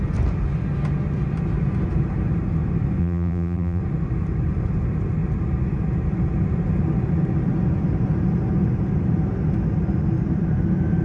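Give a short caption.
Boeing 747-400 cabin noise on the landing roll: a loud, steady, deep rumble from the engines and the wheels on the runway.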